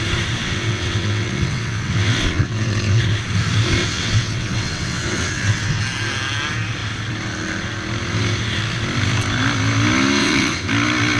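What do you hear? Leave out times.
Racing quad ATV's engine, heard onboard, revving up and down over and over as the rider works the throttle and gears on a motocross track.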